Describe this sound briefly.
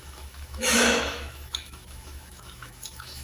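Close-miked chewing and mouth noises of a person eating fried chicken and rice by hand.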